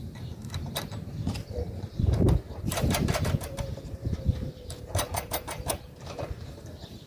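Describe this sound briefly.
Small metal handling sounds of a washer and nut being fitted by hand onto a galvanised hook bolt through a corrugated fibre-cement roof sheet: scattered clicks and knocks.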